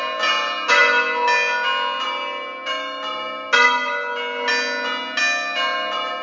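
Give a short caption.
A set of four hand-rung church bells.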